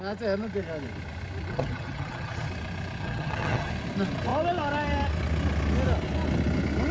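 A Mahindra Bolero pickup's engine pulling up a snowy incline, its low rumble growing steadily louder as it approaches, with people calling out over it.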